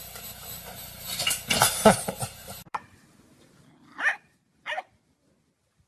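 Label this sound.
dog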